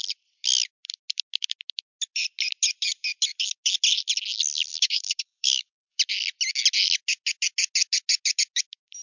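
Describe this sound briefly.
Swiftlet call recording, a lure track played to draw swiftlets to a nesting house: rapid, densely repeated high-pitched twittering chirps with nothing low, broken by a few brief sudden cut-outs.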